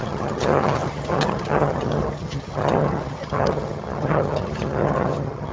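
Lava fountains of the Fimmvörðuháls fissure eruption, a loud roaring rumble that surges about twice a second, with sharp crackles from the spatter.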